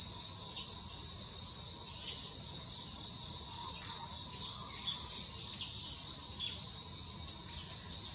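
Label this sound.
insects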